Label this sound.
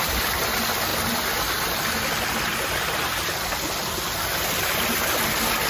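stream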